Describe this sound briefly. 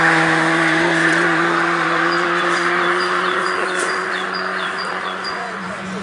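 Suzuki Swift rally car engine held at high revs as the car passes at speed and pulls away.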